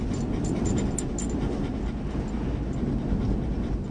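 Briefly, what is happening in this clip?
Dog whining and panting with excitement in the back seat of a moving car, its tags jingling now and then, over the car's steady road rumble.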